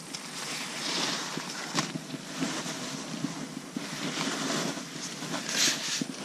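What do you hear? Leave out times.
Wind buffeting the microphone, with rustling and scattered light knocks from handling.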